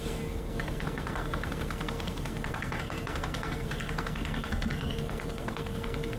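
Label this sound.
massage tapping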